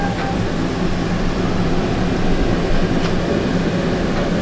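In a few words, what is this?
machine hum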